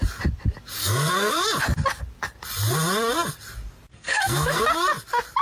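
A sleeping puppy snoring loudly, a snore about every one and a half seconds. Each snore rises in pitch and has a rough, hissing edge.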